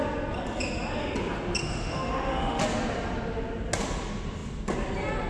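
Badminton rally: rackets striking the shuttlecock in a sharp crack about once a second, with short high squeaks from shoes on the court floor. Sounds echo in the large hall.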